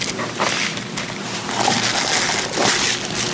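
Bubble wrap crinkling and rustling as bubble-wrapped RFID antenna boards are handled: faint, irregular crackles.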